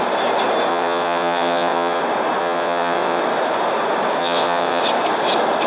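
Steady noise of a Shenzhen Metro Line 11 train heard from inside the car, with a few short, sharp clicks about two-thirds of the way through.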